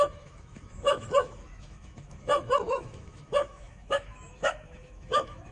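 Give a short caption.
Young puppy, about four weeks old, giving short squeaky yips, about fifteen of them at irregular spacing, some in quick pairs.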